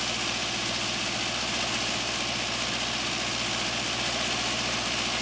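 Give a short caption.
Tractor diesel engine running at a steady idle while a round bale is wrapped in film.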